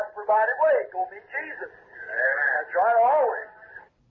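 Speech from an old, narrow-band recording of a sermon: a thin, tinny voice like one heard over a radio or telephone.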